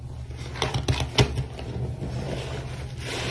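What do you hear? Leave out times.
Soapy sponge squelching and foam crackling as it is squeezed and rubbed through thick detergent lather.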